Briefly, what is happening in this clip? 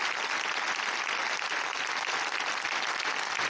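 Large crowd applauding, a dense, steady clapping.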